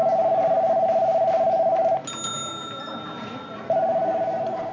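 Telephone ringing twice: a trilling ring of about two seconds, then a shorter one. Between the rings there is a click and faint steady high tones.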